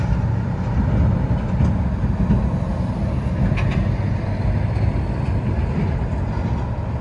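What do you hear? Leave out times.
Heavy diesel lorry and port traffic running, a steady low rumble.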